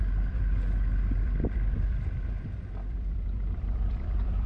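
Boat's outboard motor idling steadily, running on only one cylinder.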